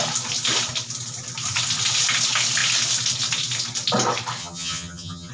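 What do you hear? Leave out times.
Water splashing over a person bathing, in loud bursts with short pauses between them, as water is poured over the body.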